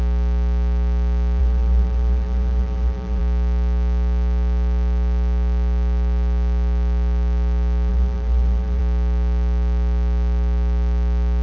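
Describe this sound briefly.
Loud, unchanging electrical hum with a buzzy stack of overtones, steady throughout.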